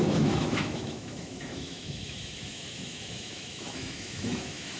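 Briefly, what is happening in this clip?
Steam tank locomotive hissing steadily as steam escapes at the front.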